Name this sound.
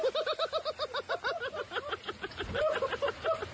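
pickup truck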